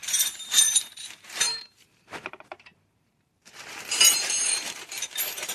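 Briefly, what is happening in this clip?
Metal tools clinking and rattling as they are handled, in irregular bursts with short pauses.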